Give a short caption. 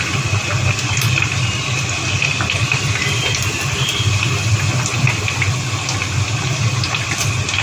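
Battered tofu skewers deep-frying in a pot of hot oil.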